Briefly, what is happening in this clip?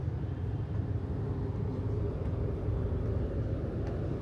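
Steady low machinery drone of the passenger ship KM Leuser under way at sea: a constant deep hum with a fainter, higher steady tone above it.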